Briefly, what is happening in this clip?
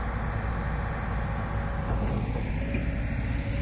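Heavy diesel engine running steadily at idle, a low even rumble with no revving.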